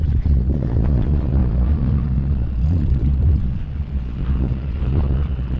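Strong wind buffeting the microphone: an uneven low rumble that does not let up.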